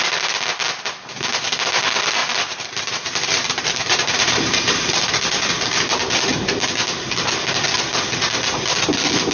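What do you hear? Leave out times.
Black Cat Bellagio Fountain firework fountain spraying sparks with dense, rapid crackling, interrupted by a couple of brief lulls.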